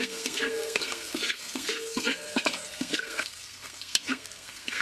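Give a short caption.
Chopped garlic sizzling in hot oil in a steel wok, stirred with a metal ladle that scrapes and clicks against the pan.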